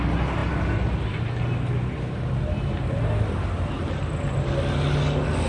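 Road traffic: cars and motor scooters driving past close by, a steady engine hum throughout.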